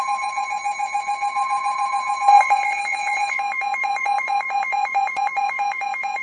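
Midland weather radio sounding a Severe Thunderstorm Warning alert: the steady weather-service warning alarm tone under the radio's own rapidly pulsing alarm beeps. About two seconds in, the beeping switches to a louder, regular on-off beep, about three a second.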